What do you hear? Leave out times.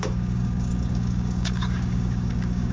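Volvo VNL860 semi truck's diesel engine idling steadily.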